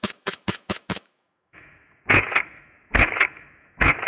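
Novritsch SSP1 CO2 gas-blowback airsoft pistol firing: a fast string of about six sharp shots in the first second, then after a short pause three quick double shots.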